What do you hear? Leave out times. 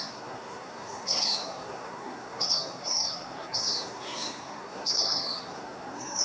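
A bird calling over and over.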